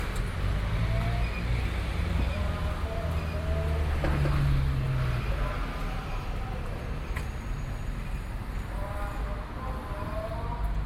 walking on the Road, Traffic Sound, To the east direction of travel
Sony PCM D50+ Soundman OKM II